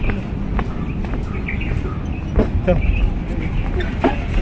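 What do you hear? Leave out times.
Birds chirping in the trees, with scattered irregular footsteps and knocks on the wooden planks of a suspension bridge.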